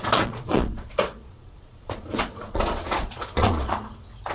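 Irregular knocks and scuffs in a small hard-walled room. They come in a cluster at the start, pause, then come thicker for a couple of seconds, with one more knock near the end.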